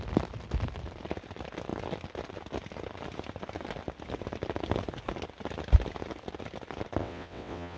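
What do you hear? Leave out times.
Steady rain.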